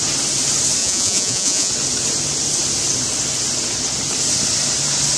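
French fries deep-frying in hot oil in a pan: a steady sizzle of bubbling oil.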